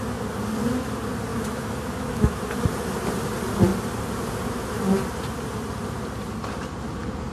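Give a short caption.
A swarm of honeybees buzzing over and around a hive box they are moving into: a steady, even hum.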